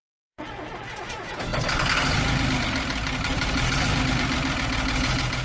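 Case IH MX 215 Magnum tractor engine running, heard from inside the cab; the sound cuts in suddenly just under half a second in and swells louder twice, about one and a half and three and a half seconds in.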